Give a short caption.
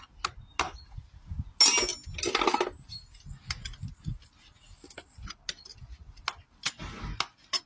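A farrier's hammer tapping a clinch cutter on a horseshoe's nail clinches.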